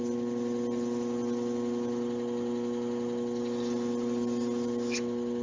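Steady low electrical hum, a few even tones held without change, with one faint click near the end.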